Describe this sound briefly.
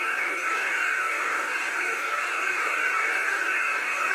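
Steady, even static hiss from a Cobra 2000 GTL SSB CB radio's receiver on lower sideband, with no readable voice in it: band conditions are poor.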